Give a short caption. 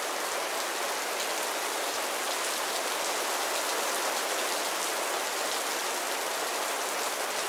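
Mild rain falling steadily on a roof and the ground: an even hiss of fine drops, mostly high in pitch, with no break or change.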